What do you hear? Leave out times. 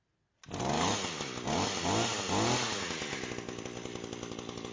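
A 24 cc Echo two-stroke brush cutter is pull-started: two short pulls of the cord.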